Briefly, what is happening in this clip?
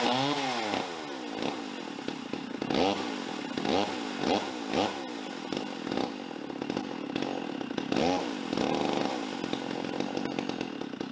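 Ported Stihl MS460 Magnum chainsaw with a bark box and gutted muffler running on a dyno, revved up and down over and over.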